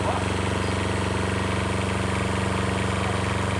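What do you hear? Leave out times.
A small engine running at a steady speed and pitch.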